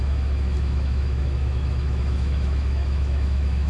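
A steady, loud low drone of a running engine, unchanging throughout.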